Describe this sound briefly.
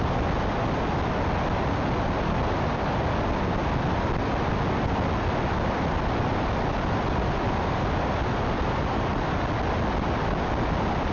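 Steady rush of airflow over a camera mounted on the wing of a small electric airplane in flight: an even, unbroken noise with no motor tone standing out.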